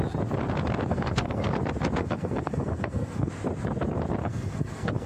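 Wind buffeting the microphone at an open window of a moving car, over steady road and engine rumble.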